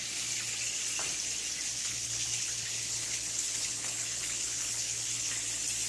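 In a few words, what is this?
water tap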